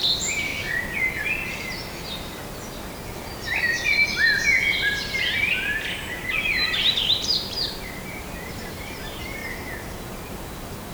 Sound effects > Natural elements and explosions
Summer evening Sweden
An evening atmosphere in the Swedish archipelago. Light wind in the trees. Several birds. Blackbird, Chaffinch and many other different birds. One bumblebee. No traffic
ambiance, birds, field-recording, forest, nature, Sweden, wind